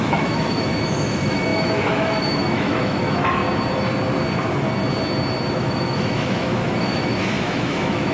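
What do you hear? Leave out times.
Steady loud machinery noise from an induction heating line for forging steel bars, with a constant thin high whine over the rumble and a few light knocks.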